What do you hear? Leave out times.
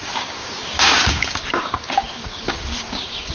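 Axe splitting firewood rounds on a chopping stump.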